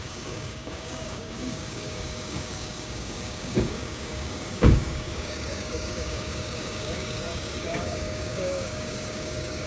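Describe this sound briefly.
Steady mechanical hum and hiss of an oil-change service bay with a thin steady whine. There are three sharp clunks.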